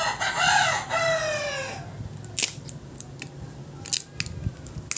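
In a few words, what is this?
rooster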